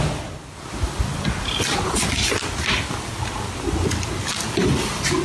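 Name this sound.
cat paws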